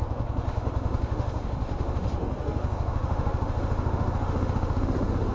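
Royal Enfield motorcycle's single-cylinder engine running steadily as the bike rolls at low speed over a rough gravel road.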